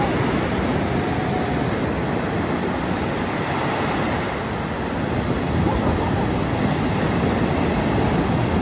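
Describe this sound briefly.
Ocean surf: a steady rush of waves breaking and washing ashore, swelling in loudness now and then.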